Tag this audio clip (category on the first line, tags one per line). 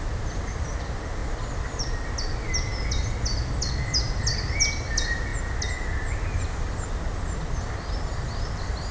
Soundscapes > Nature
natural-soundscape
alice-holt-forest
soundscape
phenological-recording
raspberry-pi
meadow
nature
field-recording